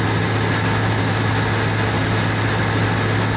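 Hydraulic power unit of an SHW CNC horizontal machining center running just after being switched on: a steady low electric hum over a constant whirring noise.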